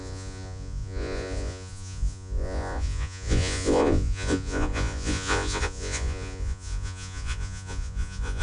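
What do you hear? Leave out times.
Rustling and handling noise of gloved hands and tools working in loose-fill attic insulation.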